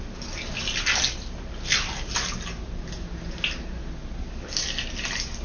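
Juice poured in a thin stream over raw seasoned chicken pieces in a glass baking dish, trickling and splattering in a few short bursts.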